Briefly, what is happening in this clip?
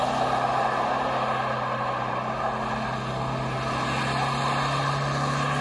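Toyota Land Cruiser 70-series engine revving up and down as the vehicle is slid around on ice.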